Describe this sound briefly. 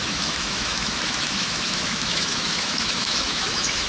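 Rain coming down harder outdoors: a steady soft hiss with scattered ticks of individual drops.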